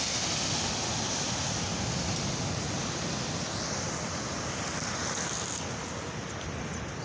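Steady outdoor noise of surf and road traffic, an even wash with no distinct events.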